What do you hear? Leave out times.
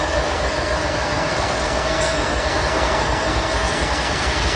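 Four CSX GE diesel-electric locomotives passing close by as they pull a long mixed freight out of the yard. Their engines give a heavy, pulsing low rumble under a steady whine, with a regular light ticking through much of it.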